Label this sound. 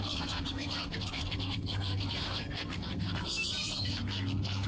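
gull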